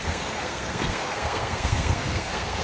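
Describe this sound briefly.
Ocean surf breaking and washing over rocks and sand, a continuous rush of water, with occasional gusts of wind buffeting the microphone.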